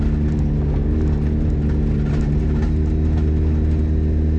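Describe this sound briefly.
Polaris RZR XP 1000 side-by-side's twin-cylinder engine running under way, its revs rising and falling with the throttle several times.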